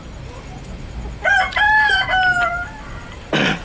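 A rooster crowing once: a single call of about a second and a half, broken into a few joined parts and dipping slightly in pitch at the end. A brief, louder rush of noise follows near the end.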